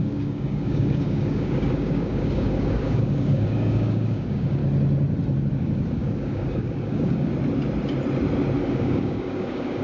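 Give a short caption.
2002 Ford Mustang GT's 4.6-litre two-valve V8 running at low speed as the car rolls past and drives away, a loud, steady low exhaust note.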